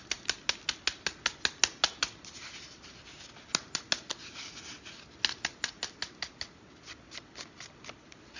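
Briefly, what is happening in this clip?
Thin black plastic nursery pot squeezed and worked by hand to loosen the root ball.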